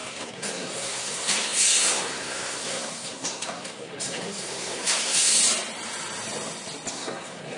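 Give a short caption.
Vertical automatic coffee bean packing machine running.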